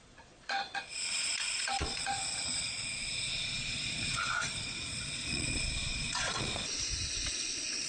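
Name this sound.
camp stove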